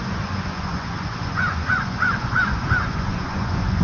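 A bird calling a quick series of five short, harsh notes, starting about one and a half seconds in.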